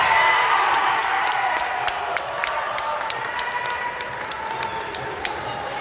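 A crowd cheering that swells right after a sepak takraw spike at the net, with rhythmic clapping about four claps a second running through it.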